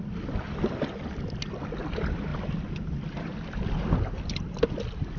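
Wind buffeting the microphone, a steady low rumble, with a few short faint clicks of handling in between.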